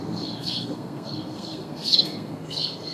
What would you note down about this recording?
In the small center of Sainte-Marie-de-Ré, sparrows are singing and trying to seduce. The street is completely overwhelmed by their presence.